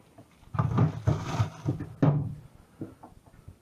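Household fridge being rummaged: rustling and knocking of shelves and packaging, then a sharp knock a little over two seconds in as the fridge door is shut.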